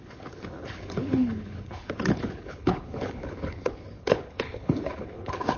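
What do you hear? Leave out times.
Scattered taps, clicks and rustles of a cardboard toy box with a plastic window being handled and gripped.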